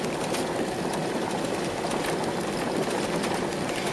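Steady rumble of a car rolling slowly over a loose, freshly gravelled road surface, heard from inside the cabin, with a few sharp clicks along the way.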